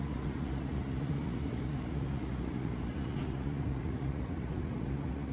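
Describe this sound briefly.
Tugboat's diesel engine running steadily under load, a low pulsing hum.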